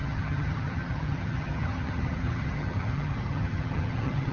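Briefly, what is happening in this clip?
Loud, steady low rumble with a faint hiss over it, and no distinct splashes or clicks.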